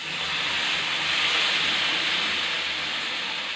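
Water poured into a hot kadai of frying mixed vegetables: a sudden loud sizzling hiss that starts about a third of half a second in and slowly dies down.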